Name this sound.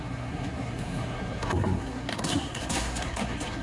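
gas engine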